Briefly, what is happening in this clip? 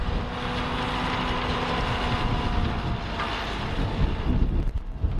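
Tractor engine running steadily as it pulls a de-stoner (stone separator) through the soil.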